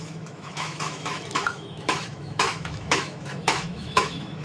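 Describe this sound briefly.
A small plastic packet being shaken and tapped out over a paper noodle cup.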